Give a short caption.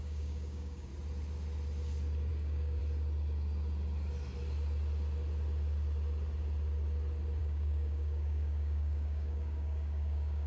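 Long Island Rail Road train at the station.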